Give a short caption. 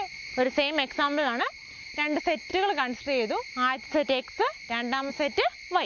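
A woman lecturing without pause, with a steady high-pitched insect chorus droning underneath.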